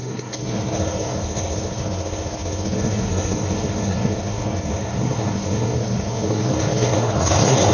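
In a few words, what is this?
scooter engine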